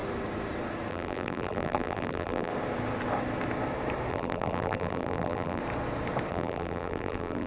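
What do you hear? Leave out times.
Steady engine hum and road rumble heard from inside a tour coach as it drives slowly along a town street.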